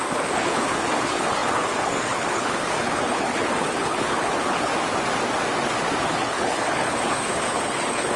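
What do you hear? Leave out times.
Steady, loud rushing noise of a meatball boiling production line's machinery and steam, with a faint high whine that comes and goes.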